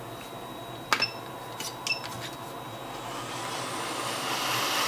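A few light clicks with short beeps, then a hot-air rework station's airflow hissing, growing louder over the last two seconds as it starts heating the chip for removal.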